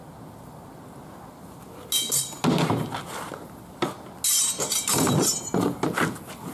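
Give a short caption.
Swords clashing and striking round shields in a sparring exchange.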